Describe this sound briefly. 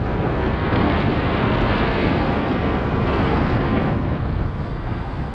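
Wind buffeting the action-camera microphone while a mountain bike rolls fast over a dirt forest trail, with the tyres' rumble and frequent short knocks and rattles from the bike over bumps.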